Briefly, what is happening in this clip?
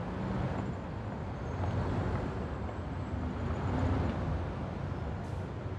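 City street traffic: cars and other vehicles passing one after another, a steady hum of engines and tyres that swells and fades with each pass.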